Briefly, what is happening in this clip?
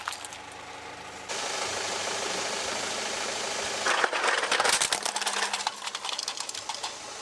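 Plastic toys (a model airliner, a toy truck, a small toy plane) cracking and snapping under a car tyre, in several separate crushes one after another. A car engine runs steadily underneath.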